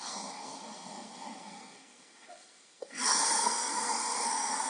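A woman's slow, deep breathing close to the microphone during a held yoga stretch. A softer breath lasts about two seconds, then after a short pause a louder, longer breath begins about three seconds in.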